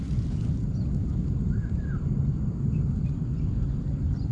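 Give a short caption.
Outdoor waterside ambience.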